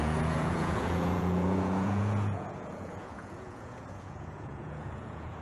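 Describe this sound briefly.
A loud motor-vehicle engine running, its pitch stepping up and down, with a thin whine rising in pitch.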